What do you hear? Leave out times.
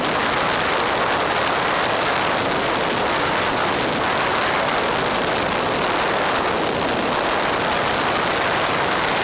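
Steady rushing noise of airflow over a wing-mounted camera in flight, swelling briefly a few times, with no clear engine tone.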